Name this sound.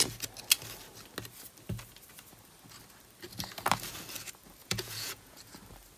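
handling noise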